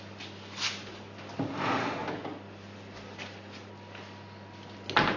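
Scattered knocks and clunks of things being handled, with a louder cluster of clatters near the end, over a steady low hum.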